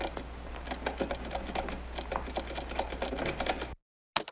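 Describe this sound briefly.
Rapid keystrokes of typing over a low steady hum.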